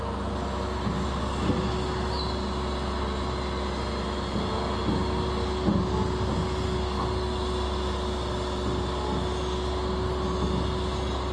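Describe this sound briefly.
Heavy diesel machinery running steadily, a continuous engine hum with a low drone, as the heavy-lift gear moves a 75-tonne workboat for launching.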